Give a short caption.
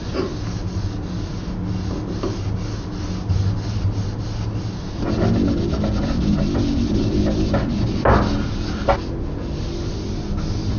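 A cotton pad rubbing oil into a carved wooden tomahawk handle, a faint soft rubbing.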